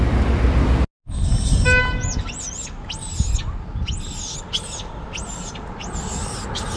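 A baby macaque making a series of about eight high-pitched, arching squeals, coming roughly one to two a second, in an angry display. A low rumbling noise is heard before a sudden cut about half a second in.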